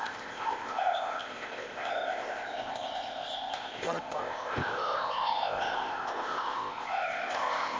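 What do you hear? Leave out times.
Gym sound of a live basketball game: the ball bouncing, sneakers squeaking on the hardwood, and players and spectators shouting and calling out, echoing in a large hall.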